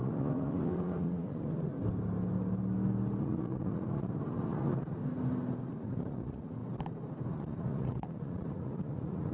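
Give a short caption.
4th-generation Camaro Z28's V8 engine driven hard, heard from inside the cabin; the revs climb and drop several times as the car accelerates and slows through the corners.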